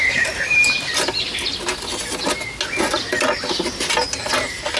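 Irregular light clicks and taps from hands handling the spark plug, its lead and the metal cowling of an old ATCO cylinder mower engine. Faint bird chirps can be heard near the start.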